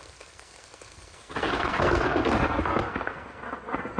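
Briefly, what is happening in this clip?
Rain falling steadily.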